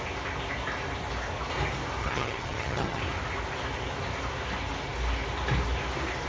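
Steady sizzling hiss of food frying in a pan on a gas stove, with a few faint light clicks.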